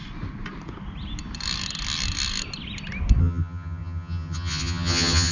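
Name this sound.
fishing reel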